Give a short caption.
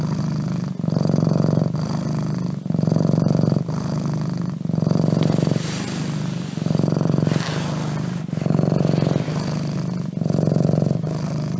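Domestic cat purring steadily.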